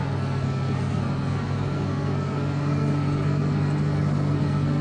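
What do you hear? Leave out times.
Diesel engine of forestry machinery running steadily, heard from inside an operator's cab.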